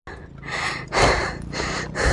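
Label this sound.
breathing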